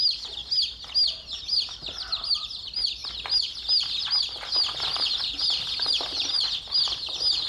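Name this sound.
chick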